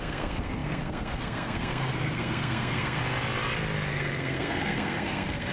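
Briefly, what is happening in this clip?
Dirt bike engines running and revving, the pitch rising in short blips, heard from inside a following car with its own engine and road noise underneath.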